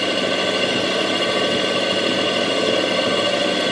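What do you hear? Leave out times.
CNC lathe boring out a cast-aluminium TD04 turbocharger compressor housing to take a larger compressor wheel: a steady machine whine with several high steady tones over a hiss of cutting.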